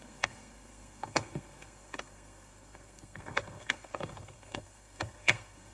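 A scattering of faint, irregular clicks and taps, a dozen or so, coming more often in the second half.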